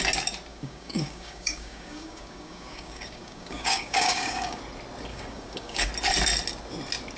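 Straw scraping and churning through crushed ice in a stemmed glass as a slushy frozen drink is stirred and sipped, in several short gritty bursts with pauses between.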